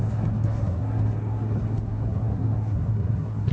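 A loud, steady low droning hum like a running engine or machine, with a tennis racket striking a ball near the end.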